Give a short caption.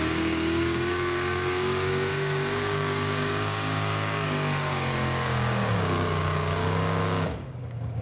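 Hot rod pulling tractor's engine running at high, steady revs under load.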